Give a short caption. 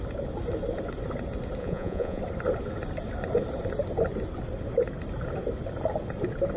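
Underwater noise picked up by a submerged camera: a steady low hum with faint steady tones.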